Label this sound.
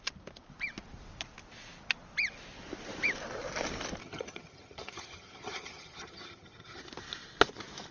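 marmot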